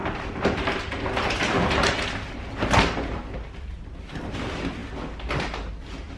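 Clear plastic pram storm cover crinkling and rustling in irregular bursts as it is pulled and fitted over the seat, with one sharper snap about three seconds in.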